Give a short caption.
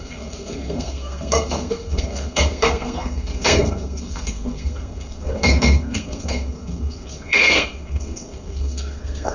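Metal cooking pots and a spoon clanking and scraping.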